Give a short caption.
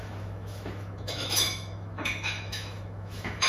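Kitchenware clinking and clattering.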